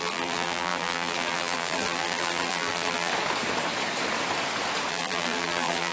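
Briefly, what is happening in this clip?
Heavy fall of large hailstones hitting flat garage roofs and the ground. It is a dense, steady clatter of countless impacts that blends into a continuous rush.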